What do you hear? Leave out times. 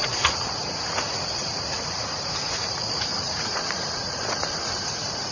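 A steady, high-pitched insect chorus that never lets up, with a few short sharp clicks or snaps scattered through it.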